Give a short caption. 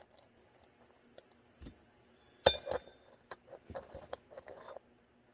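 Metal parts of a planter gauge wheel and its new gauge wheel arm being handled and fitted on a steel workbench.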